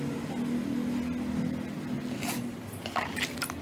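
A steady low background hum, then several short, scratchy brushing sounds of a kabuki makeup brush being worked in the last second and a half.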